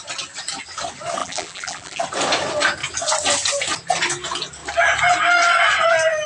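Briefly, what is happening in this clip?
Water splashing and pattering as dippers of water are poured over a pregnant sow and rubbed into its back.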